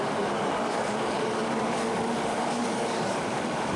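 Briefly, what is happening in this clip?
JR 485 series electric train departing and accelerating past on the platform: loud, steady rolling noise with a whine slowly rising in pitch as it gathers speed.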